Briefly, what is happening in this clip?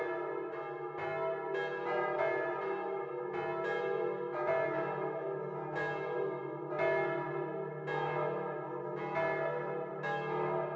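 Full peal of the Domtoren's large swinging bronze church bells, hand-rung all together and heard from inside the bell chamber.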